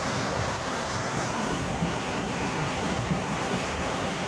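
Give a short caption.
Flash-flood torrent of muddy water and debris rushing past, a steady dense rushing noise, with wind buffeting the microphone.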